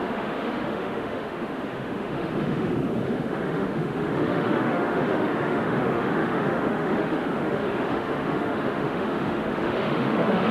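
Surf breaking against the base of a rocky cliff: a steady, rushing wash of waves that swells louder about three seconds in.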